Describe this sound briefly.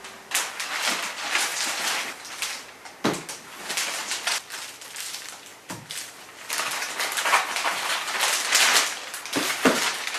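Packaging crinkling and rustling as it is handled.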